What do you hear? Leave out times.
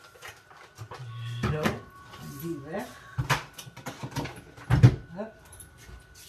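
Plastic food packaging and a plastic container being handled and opened on a kitchen counter: crinkling and clicks with several sharp knocks.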